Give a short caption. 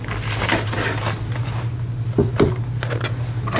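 Knife scraping and tapping as chunks of softened butter are chipped off the stick into a glass bowl of flour, with the butter's paper wrapper crinkling.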